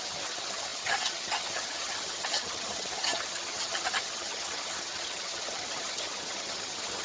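Twig fire burning in a small tin-can wood-burning camp stove: scattered sharp crackles and ticks over a steady hiss as sticks are pushed into it.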